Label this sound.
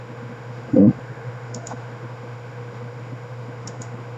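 computer mouse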